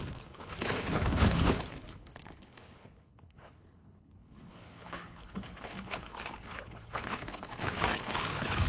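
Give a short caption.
Clear plastic protective sheeting crinkling and rustling as it is handled and pulled off a car's fender.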